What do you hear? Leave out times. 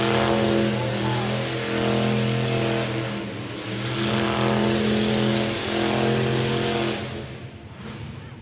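Car engine revved high and held during a tyre-smoking burnout.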